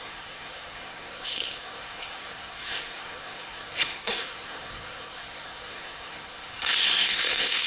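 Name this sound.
MIG welder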